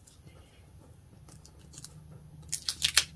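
Cut pieces of patterned paper being handled and pressed onto a paper border strip: a faint hum at first, then a quick cluster of paper crinkles and crackles about two and a half seconds in.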